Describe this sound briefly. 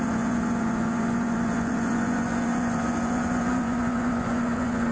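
Kawasaki ER-6n's 649 cc parallel-twin engine running at a steady cruise under way, its note holding nearly constant with only slight rises and falls, over a steady rush of noise.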